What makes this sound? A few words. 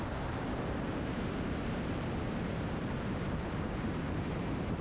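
car engine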